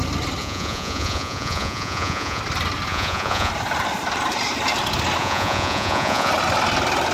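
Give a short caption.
Diesel engine of a Sonalika DI 42 RX tractor running steadily.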